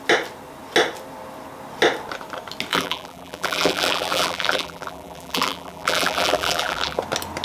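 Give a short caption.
Kitchen knife slicing a banana on a wooden cutting board.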